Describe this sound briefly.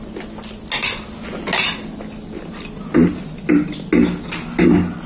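A metal spoon and fork clinking and scraping against a ceramic plate while eating.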